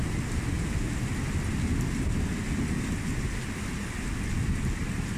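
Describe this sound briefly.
Thunderstorm: steady heavy rain falling and splashing on wet surfaces.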